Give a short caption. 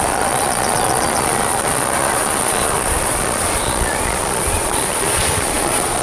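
Crickets trilling steadily at a high pitch, with a few short runs of bird chirps.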